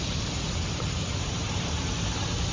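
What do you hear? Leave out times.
Steady high-pitched drone of summer insects in the trees, an unbroken hiss with no pauses, over a faint low outdoor rumble.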